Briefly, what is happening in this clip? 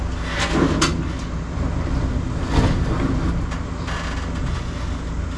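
12-2 electrical cable being fed by hand through holes in wooden ceiling joists: a few short rustles and scrapes of the cable over a steady low mechanical hum.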